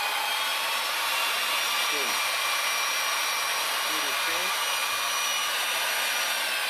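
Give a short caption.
Electric hand drill mounted in a vertical drill stand, running at medium-low speed with a steady motor whine while a fine bit drills a small pilot hole through a thin metal plate.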